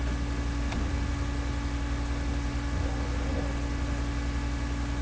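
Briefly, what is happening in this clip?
A steady low hum with several steady tones above it.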